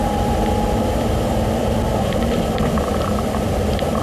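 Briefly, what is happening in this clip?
Car driving: steady road and engine rumble.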